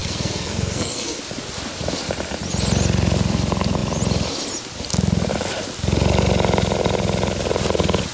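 Cheetah purring, a low buzzing in long bouts broken by short pauses, while cubs nurse from the mother cheetah.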